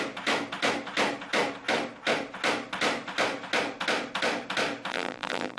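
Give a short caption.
Small hammer tapping glazing pins into a wooden door frame around the edge of a pane of glass to hold it in place.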